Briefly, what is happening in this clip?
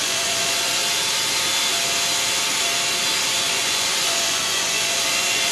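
A small motor running steadily.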